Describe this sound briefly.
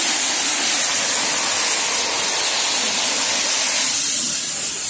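Traffic on a rain-soaked street: tyres hissing on the wet road.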